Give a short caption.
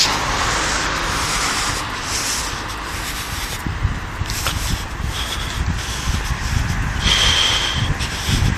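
Road traffic going by.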